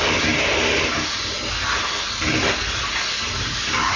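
Electric hand mixer running at high speed, its beaters whirring through chocolate cake batter. The sound swells every two seconds or so as the beaters are moved around the bowl.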